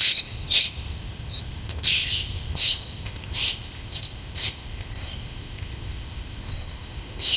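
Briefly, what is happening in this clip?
Infant macaque giving a series of about ten short, high-pitched screams and squeals, spaced irregularly.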